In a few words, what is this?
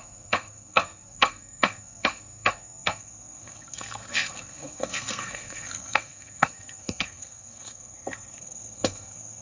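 stake pounding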